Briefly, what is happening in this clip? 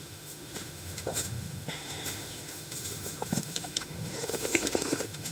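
Close-miked mukbang eating sounds: chewing, lip smacks and sharp little mouth clicks as rice and fish curry are eaten by hand, faint and intermittent. Small birds chirp in the background.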